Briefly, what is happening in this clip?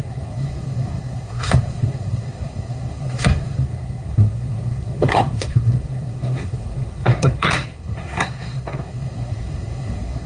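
Kitchen knife cutting through peeled gourd and striking a wooden chopping board.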